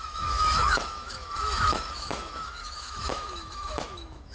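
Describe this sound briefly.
Fireworks display.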